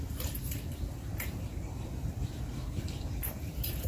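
A few scattered light clinks and taps of a ladle against a metal cooking pot and bowls as soup is served out, with three close together near the end.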